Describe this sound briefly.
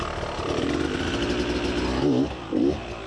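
Beta enduro motorcycle engine revving up and down over and over, its pitch rising and falling with each blip of the throttle as the bike crawls up a rocky climb under load.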